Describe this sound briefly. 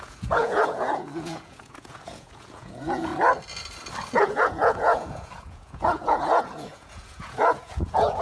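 Dogs barking in quick runs of several barks, with bursts of low rumble in between. The barking comes from a fight between a German shepherd and an American bully.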